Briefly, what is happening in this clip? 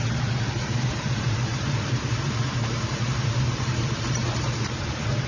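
Kitchen range-hood extractor fan running, a steady low motor hum under an even rush of air.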